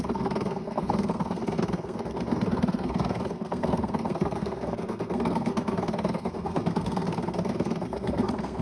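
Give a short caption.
Electric foot spa's vibration motor buzzing steadily, with a rapid clatter, shaking the water in its tub around a Trojan golf cart battery being flushed with baking soda solution.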